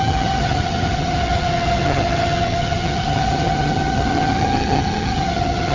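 FPV quadcopter's motors and propellers whining at a steady pitch that wavers with throttle, rising a little about four and a half seconds in and dipping slightly near the end. Heard through the onboard camera's microphone, with wind rumble.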